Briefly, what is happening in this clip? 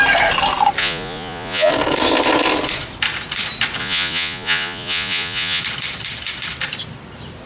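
Dishes, pots and utensils clinking and knocking as they are handled at a kitchen counter, a few knocks ringing briefly. Short bird chirps come now and then.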